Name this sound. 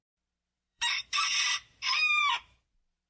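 rooster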